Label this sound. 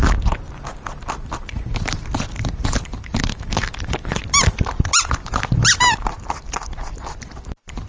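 goose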